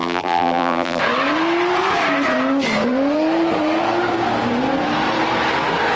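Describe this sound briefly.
Several drift cars running in a close tandem, their engines revving up and down in overlapping waves, with tyres screeching as they slide through the corner.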